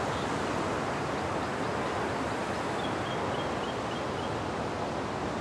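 Steady, even wash of small surf breaking on a tropical beach. A faint short series of high bird chirps comes about halfway through.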